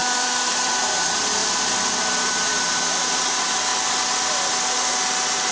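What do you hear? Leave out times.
Rear spray heads of a mining water truck spraying water in a loud, steady hiss.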